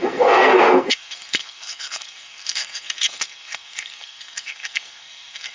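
A metal plate scrapes across a wooden workbench for about a second near the start. Light pencil scratches and small ticks follow as a ruler and pencil mark out the plate for drilling.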